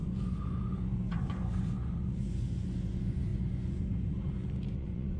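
Heavy truck's diesel engine idling steadily, with an even low rumble.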